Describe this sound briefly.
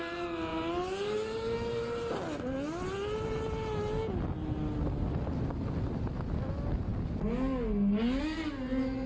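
Suzuki GSX-R1000 L7 inline-four with a full Akrapovic exhaust revving, its pitch rising and falling several times, heard from a following car.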